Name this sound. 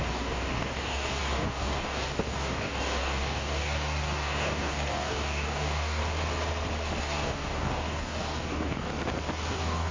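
boat engine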